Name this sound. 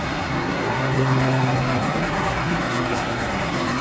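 drone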